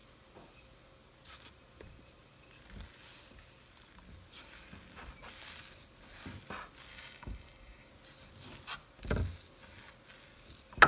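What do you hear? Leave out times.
Hands shaping soft yeast dough into balls and setting them down on a wooden board.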